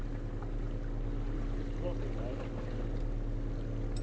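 Boat motor running steadily at trolling speed, a constant low hum, with a brief faint voice about two seconds in.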